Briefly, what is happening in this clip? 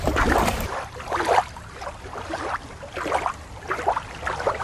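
Shallow water splashing and lapping against a rocky shore, with irregular small splashes.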